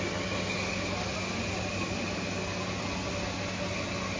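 Steady machine hum with a low drone and a constant hiss over it.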